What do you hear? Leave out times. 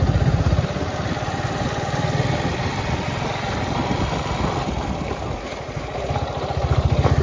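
Suzuki Gixxer SF single-cylinder engine running as the motorcycle is ridden along a dirt trail.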